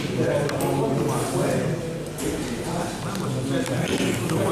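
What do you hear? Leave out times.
Men talking in a large, echoing hall.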